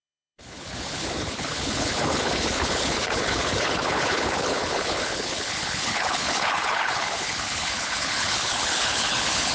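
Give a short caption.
River in flood spilling over the Châtelot arch dam and churning in the gorge below: a steady roar of falling water.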